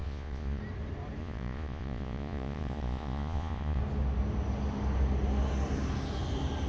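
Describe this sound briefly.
Outdoor ambience beside a football pitch.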